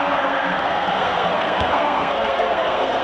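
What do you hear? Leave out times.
Basketball game in a full arena: steady crowd noise and voices, with a ball being dribbled on the hardwood court.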